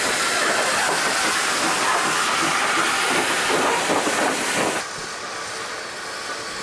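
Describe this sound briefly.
Loud, steady hiss of steam from a South African Railways GMAM Garratt steam locomotive as it rolls past.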